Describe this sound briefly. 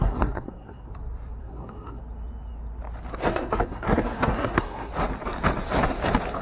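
Insects trilling steadily in the background.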